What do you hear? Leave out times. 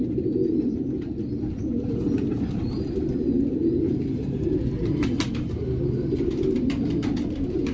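Domestic pigeons cooing, a continuous low warbling.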